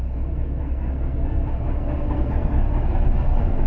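Inside a city bus on the move: steady engine rumble and road noise, growing gradually louder.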